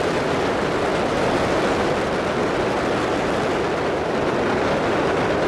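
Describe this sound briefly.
A massed fireworks barrage from a skyscraper's facade: many shells bursting at once in a dense, steady wash of bangs and crackle.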